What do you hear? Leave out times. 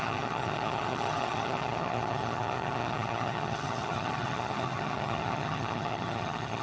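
Self-propelled forage harvester running under load as it cuts and chops maize for silage.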